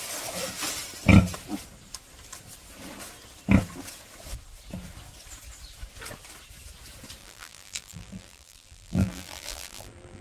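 Pigs, a sow with her suckling piglets, grunting: three loud short grunts a few seconds apart among fainter ones, over a faint rustle.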